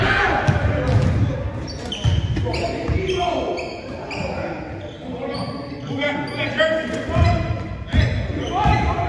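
A basketball bouncing on a hardwood gym floor, with many short, high sneaker squeaks as players cut and stop, in a large echoing hall.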